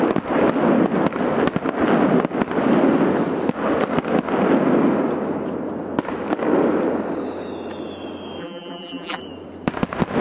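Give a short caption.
Aerial fireworks display.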